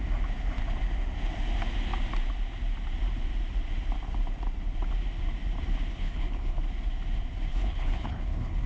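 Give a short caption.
Yamaha WaveRunner personal watercraft running steadily at speed across the water, heavy wind buffeting on the microphone and water rushing under the hull.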